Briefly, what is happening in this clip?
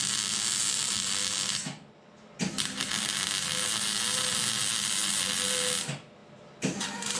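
Electric arc welding on steel rectangular tube.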